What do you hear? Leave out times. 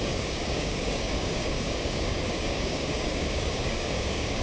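Steady rush of river water pouring over a low concrete weir and churning into white water below it.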